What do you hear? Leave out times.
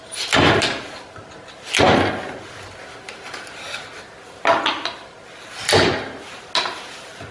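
A wood chisel breaking out and paring the waste from a dado cut into a pine 2x4 between saw kerfs.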